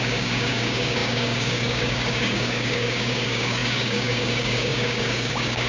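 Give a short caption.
Steady rush of circulating water with a constant low hum from an indoor pond's pump and water flow.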